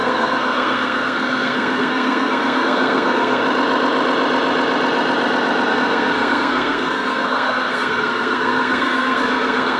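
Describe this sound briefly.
Radio-controlled scale truck driving along the track: a steady mechanical drive sound whose pitch rises and falls with its speed.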